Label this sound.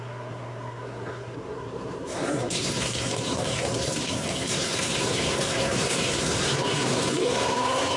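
water tap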